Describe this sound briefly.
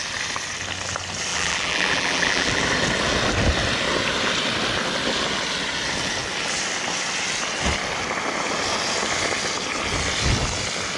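Hot grease frying French fries and white perch in an outdoor fish cooker, a loud, steady sizzle and bubble from the ice on the fries.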